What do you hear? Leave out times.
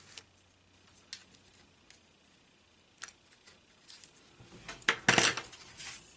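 Small craft scissors snipping at washi tape on paper: scattered light clicks and snips with brief rustles of paper and tape being handled.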